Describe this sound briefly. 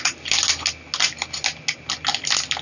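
Trading cards being opened, shuffled and handled, with clear plastic card holders and wrappers crinkling: dense, irregular small clicks and rustles.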